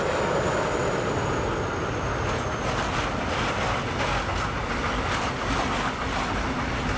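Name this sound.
freight train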